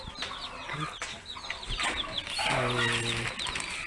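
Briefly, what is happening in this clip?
Chickens clucking.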